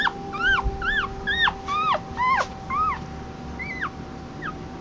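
Day-old miniature Australian Shepherd puppy squeaking and whimpering: a run of about eight high, thin cries, roughly two a second, each rising and then dropping in pitch, growing fainter after about four seconds. A steady faint hum lies underneath.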